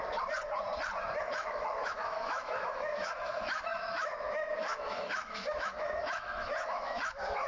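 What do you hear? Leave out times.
A large group of dogs barking nonstop, many barks overlapping in quick succession.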